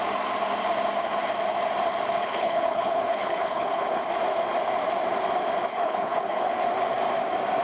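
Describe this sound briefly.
Hand-held immersion (stick) blender running loudly and steadily with a constant motor whine, held down at the bottom of a tall beaker and whipping egg and refined oil into mayonnaise as the emulsion thickens.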